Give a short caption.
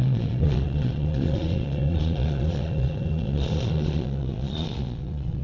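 Cabin noise of a 2021 New Flyer XE40 battery-electric bus under way: a steady low hum over road rumble and rattles, with no engine note.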